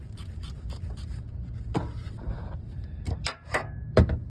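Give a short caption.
Ratchet clicking rapidly as a bolt is backed out of the alternator mount.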